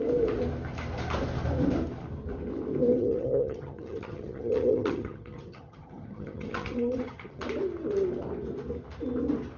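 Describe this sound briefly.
Domestic pigeons cooing over and over, several birds overlapping, with scattered short knocks.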